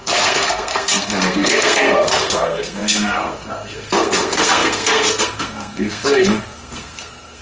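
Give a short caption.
Steel locking clamps and steel pieces clanking and clattering against a steel welding table, in clusters of sharp knocks.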